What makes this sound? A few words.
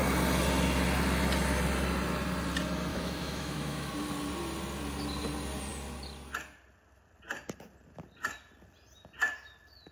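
excavator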